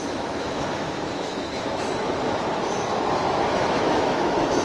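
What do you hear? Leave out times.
Freight train cars rolling past on the rails: a steady rushing clatter, with short high wheel squeals a few times.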